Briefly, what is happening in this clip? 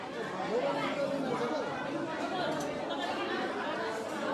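Many people talking at once in a large room.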